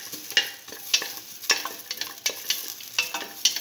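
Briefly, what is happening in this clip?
Onion, tomato and green chili sizzling in hot oil in a steel pan while being stirred, the utensil scraping and clinking rapidly against the metal.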